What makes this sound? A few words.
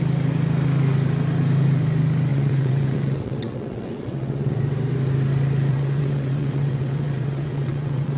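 motor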